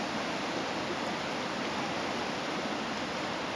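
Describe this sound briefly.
Whitewater river rapid, a steady rushing noise of churning water.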